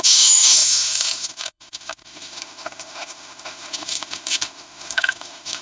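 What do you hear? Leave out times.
Scattered scrapes and taps of trowel and tile work.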